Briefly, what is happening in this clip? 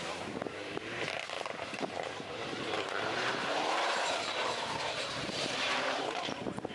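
Rally car engine revving up and down hard as the car slides through a wet gravel turn, with spray and gravel noise under it.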